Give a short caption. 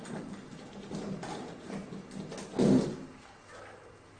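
Mounting screws of a chandelier being turned by hand into the ceiling bracket with a screwdriver: short irregular scrapes and squeaks as the screws turn.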